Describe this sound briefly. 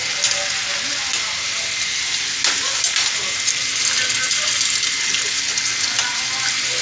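A pan of chicken afritada in tomato sauce simmering on the stove, giving a steady hiss. Scattered sharp clicks and taps come from a spoon stirring and knocking against the pan.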